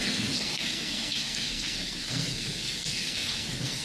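An audience clapping in an auditorium: an even patter of many hands, easing off slightly.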